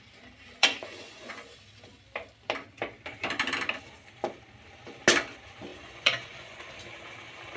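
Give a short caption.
Wooden spatula stirring chopped papaya and mango frying in oil in a kadai, with irregular knocks and scrapes against the pan over a low sizzle.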